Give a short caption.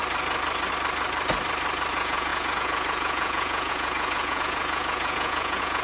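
A toy model tractor's steady engine-like drone as it drives, with a few sharp clicks.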